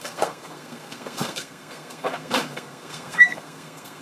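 A few soft knocks and rustles of things being handled, then a short, high-pitched beep about three and a half seconds in.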